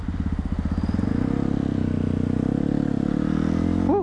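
Yamaha WR155 single-cylinder engine, bored up to about 181 cc, heard from the bike as it pulls away and accelerates, its note climbing steadily in pitch. A brief rising-and-falling tone sounds near the end.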